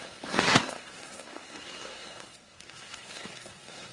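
Ripstop tent rainfly being thrown over a tent: a loud swish of fabric about half a second in, then softer rustling as the fly settles and is pulled into place.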